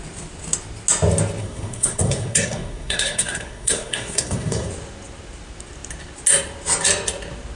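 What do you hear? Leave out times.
Scattered small metallic clicks and taps as an Allen key works the set screws on stainless steel sink-leg collars and the legs knock lightly against the steel frame.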